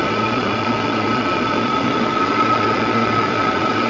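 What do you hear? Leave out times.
A laser machine working on a phone's back glass while a fume extractor fan draws air from its enclosure: a steady blowing hum with a thin, high, steady whine.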